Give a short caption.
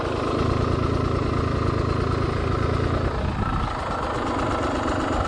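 Enduro dirt bike engine on rocky singletrack.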